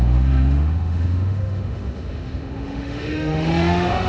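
Chevrolet Corvette C8's V8 pulling away and accelerating, its engine note climbing steadily in pitch and getting louder near the end.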